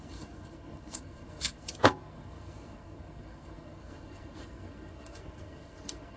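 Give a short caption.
Hands handling tape and a thermocouple probe on a metal hot plate.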